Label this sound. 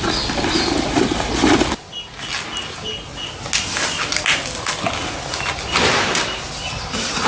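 leaves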